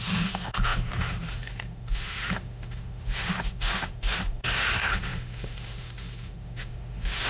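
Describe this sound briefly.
Metal fork scraping and raking through frozen strawberry lemon sorbet in a plastic tub, breaking up the icy mass in a quick run of crunchy scrapes.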